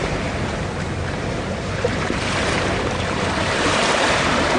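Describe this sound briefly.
Small waves washing onto the shore.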